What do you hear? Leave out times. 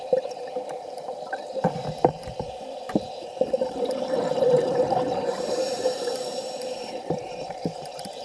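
Underwater sound picked up by a camera's microphone.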